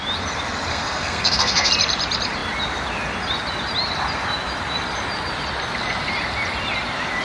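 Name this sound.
motorway traffic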